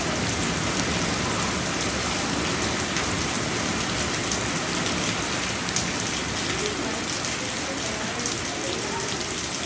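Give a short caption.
Steady rain falling, an even hiss.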